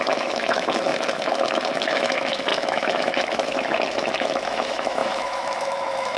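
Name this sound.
simmering liquid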